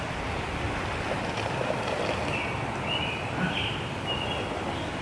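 Outdoor background: a steady hiss of open air, with a bird chirping a few short high notes in the middle.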